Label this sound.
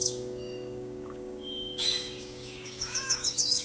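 bird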